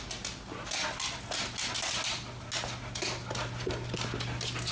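Dog's claws clicking and pattering on a hardwood floor: light, irregular taps a few times a second, over a faint steady low hum.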